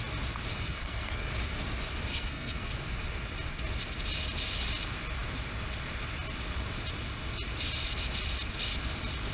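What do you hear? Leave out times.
Wind rushing over the microphone on a Honda CB motorcycle at cruising speed, a steady deep rumble and hiss with the engine and tyre noise underneath.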